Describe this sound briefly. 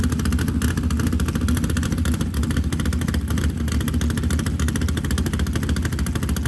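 Small-block Chevy V8 in a 1987 GMC Jimmy drag truck running at a loud, steady idle.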